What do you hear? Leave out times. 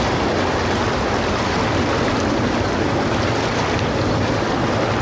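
Steady rushing of sea water and wind, like waves and a ship's wake churning, even and unbroken throughout.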